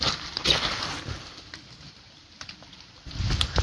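Footsteps on wet, leaf-covered ground: irregular soft crunches and scuffs, a few more of them bunched near the end.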